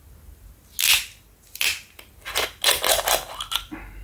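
Metal screw cap of a green glass soju bottle being twisted open: a sharp click about a second in, another a moment later, then a quick run of crackling clicks.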